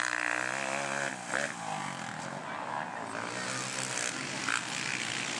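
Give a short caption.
Racing quad engines revving hard on a motocross track, the pitch climbing and dropping again and again as the riders accelerate, shift and back off.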